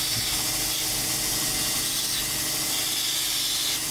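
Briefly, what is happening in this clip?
Power sander running with a steady hum and hiss.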